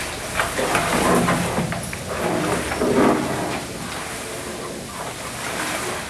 Lac de Rillé, Rillé, France - Willow on tin
In a bird hide (observatoire) under a willow tree, the wind was pushing the willow branches across the corrugated tin roof and wooden sides of the hut. The resulting sound is quite irregular and difficult to visualise.
In the background you can also hear some birds squeaking.
Recorded on a zoom H4n internal mics.
5 July 2015, 11:35